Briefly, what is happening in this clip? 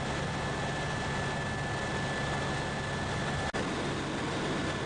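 Tour helicopter in flight heard from inside the cabin: its turbine engine and rotor make a loud, steady noise with a constant high whine over a low hum.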